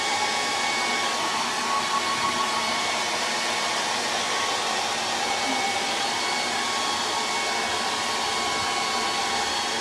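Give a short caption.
Handheld hair dryer running steadily, blowing air to dry a wet acrylic wash on paper: an even rush of air with a thin, steady motor whine over it.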